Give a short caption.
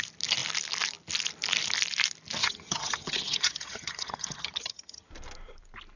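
Chopsticks stirring canned tuna mayo and stir-fried kimchi in a ceramic bowl, with wet squelching and many small clicks of the chopsticks against the bowl. It eases off briefly.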